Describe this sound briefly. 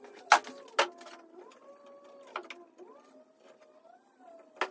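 Brad nailer firing 18-gauge brad nails into pine boards: a series of sharp, irregularly spaced clacks, a dozen or so, a few of them much louder than the rest.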